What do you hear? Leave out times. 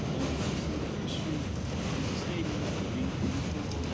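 R68 subway car running along the track, heard from inside the car: a steady, loud rumble with faint voices beneath it.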